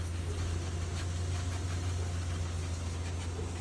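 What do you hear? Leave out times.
Hot water extraction carpet-cleaning equipment running steadily: a constant low hum under an even rushing hiss.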